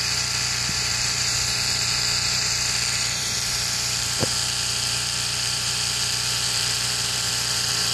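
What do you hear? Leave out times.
Small electric motor spinning a Lego V6 engine model.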